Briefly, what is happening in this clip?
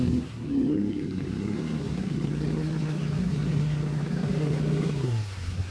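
Can-Am Maverick side-by-side's Rotax V-twin with a Two Brothers exhaust, revving hard in surges as it pulls through mud.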